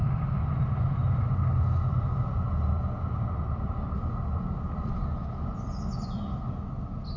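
Tram running with a low rumble and a steady whine, slowly fading as it moves away. A few high chirps sound near the end.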